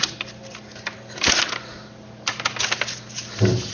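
Folded-paper popper rustling and crinkling in the hands as it is set up: a few short, crisp paper rustles and clicks, the loudest about one and a half seconds in, and a duller thump near the end.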